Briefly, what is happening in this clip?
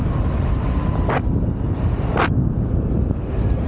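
Scomadi TT125i scooter's 125 cc single-cylinder engine running under way, its tone shifting with speed, with wind noise on the microphone.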